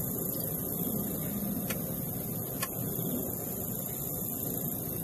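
Steady low background rumble with a high hiss over it, broken by two short sharp clicks about one and a half and two and a half seconds in.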